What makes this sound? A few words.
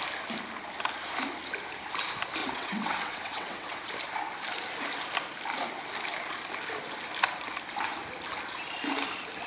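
water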